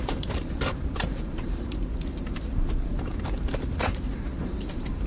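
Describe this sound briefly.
Plastic clicks, taps and light scrapes as a PC case's front panel is handled and pressed back onto the case.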